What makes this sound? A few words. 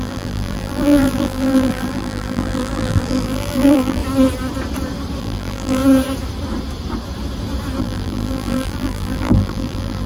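honey bees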